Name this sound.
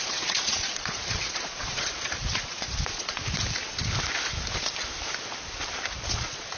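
footsteps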